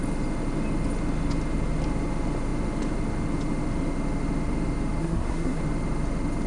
After a schoolday, the train is arriving in Court-St-Etienne station. It's a "Desiro", a new train, running here since a few monthes. Map location is into a no man's land. That's normal. There's a new platform here (finished in mid-2014.
26 September 2014, 16:26